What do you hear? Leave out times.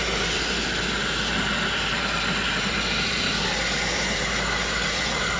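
Grit-blasting nozzle firing continuously: a steady, loud hiss of compressed air and abrasive grit striking rusty, painted steel on a truck's axle and suspension.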